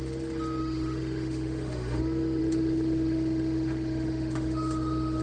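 Hydraulic log splitter running steadily under its engine while the ram presses into a pine stump; about one and a half seconds in its hydraulic drone grows louder as it takes the load, with a few faint cracks of wood.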